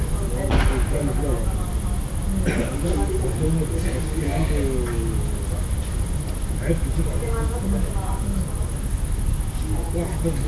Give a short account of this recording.
Berlin Buch, Am Sandhaus, edge of the road, night ambience, men talking on a balcony, someone dumps waste, crickets, it's warm and humid, (Sony PCM D50, Primo EM172)